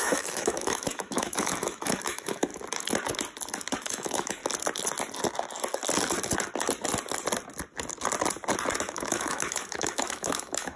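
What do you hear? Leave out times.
Action-figure packaging being handled.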